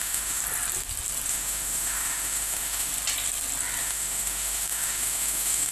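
Fish pieces shallow-frying in oil over a low gas flame, sizzling steadily. A few soft plops come through as raw fish pieces are dropped into a pot of curry.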